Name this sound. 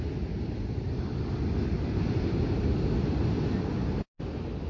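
ocean surf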